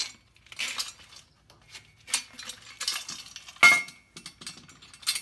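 Trailer wiring in plastic corrugated loom scraping and rattling as it is pulled through a cut galvanized steel trailer tongue, with light metallic clinks. There is one sharp metal clank with a brief ring about three and a half seconds in.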